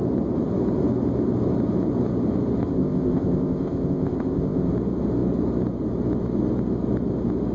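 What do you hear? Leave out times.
Turboprop airliner in cruise heard from inside the cabin: a steady low propeller drone over constant rushing noise.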